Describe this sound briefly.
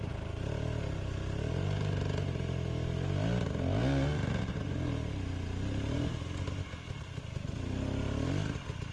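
Two-stroke KTM 250 EXC enduro bike revving in repeated bursts, its pitch rising and falling again and again as it claws up a steep rocky climb. The tyres and frame clatter and scrape on the rock. The engine fades somewhat as the bike climbs away.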